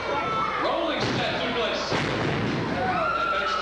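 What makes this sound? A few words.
wrestling ring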